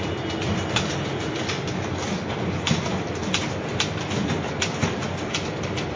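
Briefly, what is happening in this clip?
Many computer keyboards being typed on at once: a dense, irregular clatter of keystrokes.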